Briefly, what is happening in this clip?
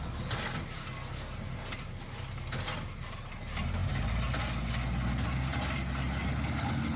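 Diesel engine of an LS XR4040 compact tractor running under load while it pulls and drives a New Holland 67 Hayliner square baler along a windrow, with clattering from the baler mechanism.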